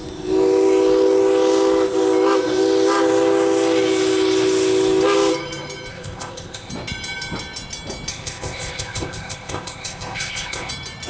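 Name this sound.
steam locomotive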